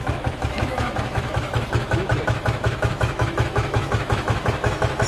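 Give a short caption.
Lanz Bulldog tractor's single-cylinder two-stroke engine running with a rapid, even beat.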